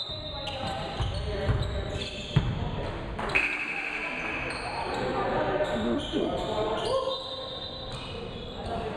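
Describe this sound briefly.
Basketball being dribbled and bounced on a gymnasium's hardwood court, with players and onlookers calling out throughout.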